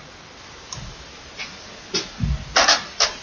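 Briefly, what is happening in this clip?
Scattered computer mouse clicks and keystrokes, a dozen or so short sharp clicks spread out.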